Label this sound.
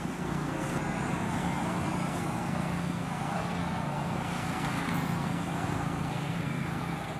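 traffic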